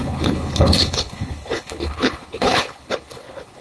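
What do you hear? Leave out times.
Close-up chewing of a mouthful of rice and dal, with soft wet clicks and smacks as fingers mix rice into dal on a steel plate.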